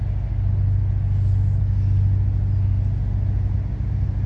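Large diesel engine running steadily, a low even drone with a fast regular pulse.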